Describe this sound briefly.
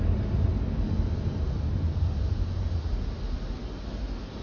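Steady low rumble of a car's engine and road noise heard from inside the cabin while it moves slowly in congested traffic.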